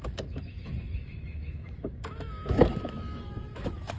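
Tesla door window motor whining as the frameless glass drops when the flush handle is pressed, in two stretches. A clunk about three seconds in as the latch releases and the door swings open.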